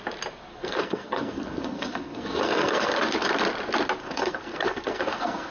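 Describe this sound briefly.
Hard plastic wheels of a child's ride-on push toy rattling and clicking as they roll over wooden deck boards.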